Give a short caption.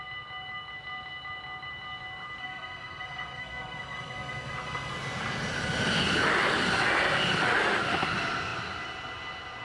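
Dutch level-crossing warning bells ringing continuously in fast strokes.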